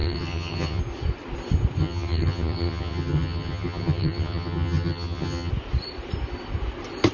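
Hands handling a desktop motherboard and processor: low, irregular rustles and bumps, with one sharp click near the end. A faint, evenly repeating high chirp runs underneath.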